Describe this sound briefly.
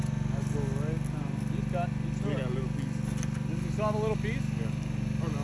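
A small engine running steadily, the power unit for hydraulic rescue tools, with creaks and squeals of car metal as a hydraulic cutter bites through a pillar.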